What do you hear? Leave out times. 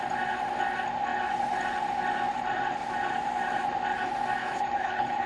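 Victor engine lathe running with a steady gear whine and a fast pulsing above it.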